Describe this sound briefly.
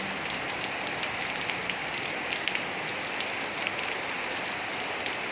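Heavy rain falling steadily on sheet-metal roofs and trees: an even hiss dense with sharp little ticks of individual drops.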